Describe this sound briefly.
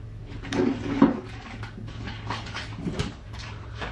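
Kitchen clatter as baking ingredients are fetched and set out: cupboard doors, packets and bowls knocking on the counter, with scattered sharp knocks throughout. A steady low hum runs underneath.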